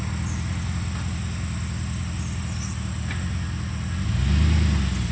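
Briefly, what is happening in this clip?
Chevrolet Silverado pickup's engine running at low speed as the truck drives slowly in and parks.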